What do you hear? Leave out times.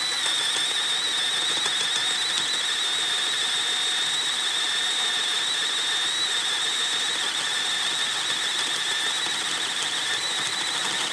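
Hyper Tough cordless drill driver running steadily under load, a high wavering motor whine, as a spade bit bores through a wooden board.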